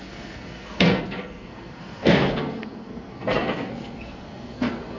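Four heavy clunks a little over a second apart, the last one weaker, as a Volkswagen Amarok's wheels and suspension roll over the ferry's loading ramp, heard from inside the cab over the low rumble of the vehicle.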